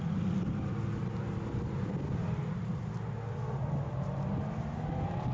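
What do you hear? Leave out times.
Lamborghini Gallardo V10 exhaust. It runs at a low rumble as the car rolls by.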